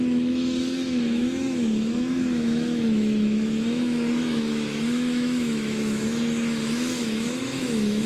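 Pulling tractor's engine held at full throttle as it drags the weight sled, a steady high-revving note with brief dips in pitch several times, over a rushing exhaust hiss.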